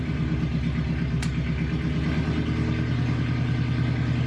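Scion FR-S's 2.0-litre flat-four engine idling steadily just after starting, with its clutch and throwout bearing newly replaced. A single sharp click about a second in.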